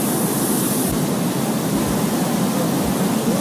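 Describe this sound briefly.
A riverboat's sternwheel paddlewheel churning the river water: a loud, steady rush of splashing water with irregular low thumps beneath it.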